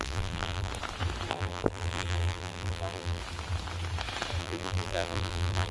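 Light rain falling, an even patter with scattered sharp drop ticks, over the low murmur of a gathered crowd.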